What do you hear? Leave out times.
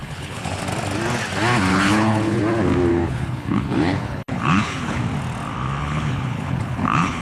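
Dirt bike engines at a motocross track.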